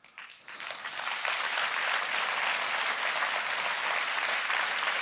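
A large audience applauding. A few scattered claps start it, and within about a second and a half it fills out into steady, dense applause.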